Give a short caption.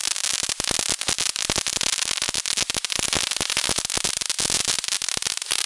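Handheld firework fountain held aloft and spraying sparks, giving a dense, unbroken crackling hiss.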